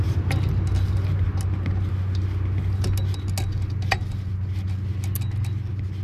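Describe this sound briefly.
Light metallic clinks and knocks of hand work on a car's clutch, fitting the clutch disc on the flywheel with a centering tool, over a steady low hum.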